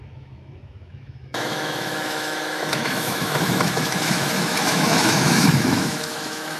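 After a faint low hum, concrete cracks and collapses: chunks of concrete fall with a few sharp knocks, and a low rumbling crash is loudest around five to six seconds in. A steady engine hum runs under it.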